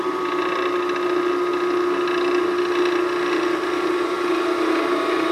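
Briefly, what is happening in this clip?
Harbor Freight 34706 (Central Machinery 12 x 36) wood lathe running empty.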